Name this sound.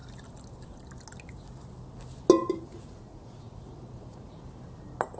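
liquid pouring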